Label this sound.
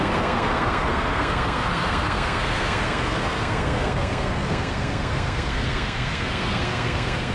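vehicle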